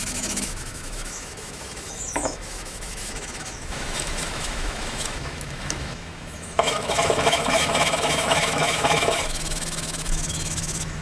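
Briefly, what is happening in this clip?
Several short stretches of hand rubbing and scrubbing that change abruptly from one to the next: a pad rubbed over the finish of a wooden box, and a brush scrubbing a small metal part.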